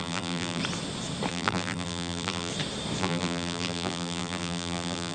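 Close-up chewing of a crispy chicken schnitzel burger with coleslaw: scattered soft crunches and mouth clicks. Insects chirr steadily in the background.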